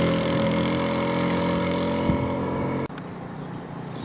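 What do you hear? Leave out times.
SWIFT moped's engine running as it rides past close by, swelling and fading in loudness and pitch.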